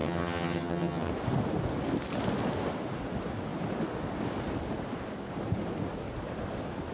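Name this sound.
wind and waves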